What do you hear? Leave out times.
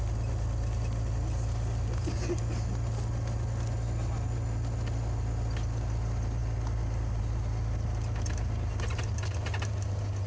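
Scania OmniLink CL94UB city bus engine running under way, heard from inside the passenger cabin as a steady low drone.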